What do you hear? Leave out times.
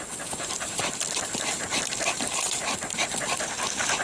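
Standard schnauzer puppy panting rapidly with its nose down in a hole as it digs, paws scrabbling in the soil and grass.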